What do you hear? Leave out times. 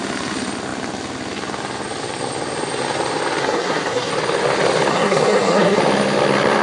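Police helicopter flying low overhead with its rotor and turbine running.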